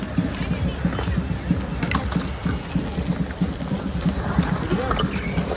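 A small skateboard's wheels rolling over concrete: a steady low rumble with fast rattling ticks, and a few sharp clacks about two seconds in.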